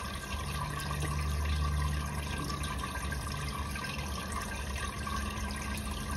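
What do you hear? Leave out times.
Fish-tank water trickling and bubbling steadily.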